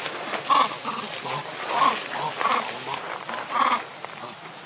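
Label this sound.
monkey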